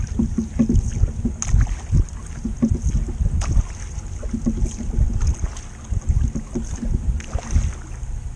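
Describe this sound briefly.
Oars of a 12-foot wooden rowing skiff working in their oarlocks: repeated knocks and splashes as he rows, with wind rumbling on the microphone.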